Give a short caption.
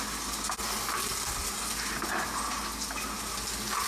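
Sliced squash and asparagus sizzling as they hit hot olive oil in a wok-style non-stick pan.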